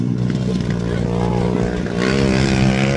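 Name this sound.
motorcycle engine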